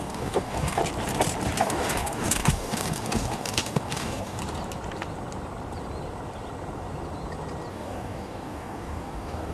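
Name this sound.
horse hooves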